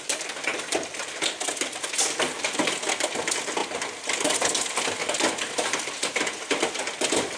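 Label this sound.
hail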